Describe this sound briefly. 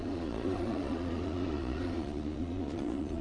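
John Deere 350G excavator's diesel engine running steadily under load, heard from inside the cab, with a hydraulic whine that rises and falls in pitch as the boom and bucket move.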